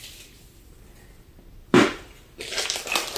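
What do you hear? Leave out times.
Funko Soda packaging crinkling and rustling as a can is worked open and its contents handled.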